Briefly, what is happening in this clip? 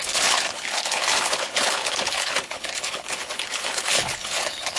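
Water dripping and splashing, with scattered knocks from handling.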